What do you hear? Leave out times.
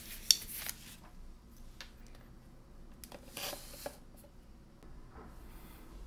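Pages of a paper notebook rustling as they are leafed through, mixed with a few light taps and knocks as the notebook is handled and laid open flat.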